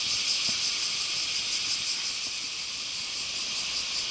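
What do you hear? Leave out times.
Steady high-pitched chorus of summer cicadas, a dense shimmering hiss.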